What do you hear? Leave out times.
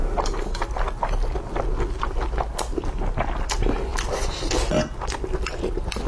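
Close-miked chewing and biting of spicy hot pot meat.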